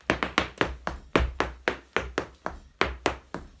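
Irish dance hard shoes striking a floor mat in a fast, uneven run of about twenty taps and heel clicks, roughly five a second, as a hornpipe step is danced; it starts just after the opening and stops near the end.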